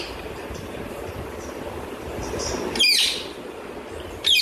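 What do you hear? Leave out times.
Indian ringneck parakeets calling.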